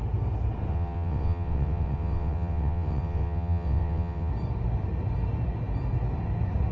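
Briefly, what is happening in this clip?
Dubai Metro train running along its elevated track, heard from inside the carriage: a steady rumble of wheels and running gear with a faint steady whine above it.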